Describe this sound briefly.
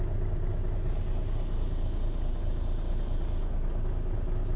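Mercedes-Benz SK 3234 truck's V6 diesel engine idling steadily, heard from inside the cab.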